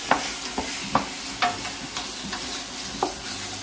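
Chicken pieces and onions sizzling in oil in a stainless steel pot while being stirred with a wooden spoon, with sharp knocks roughly every half second.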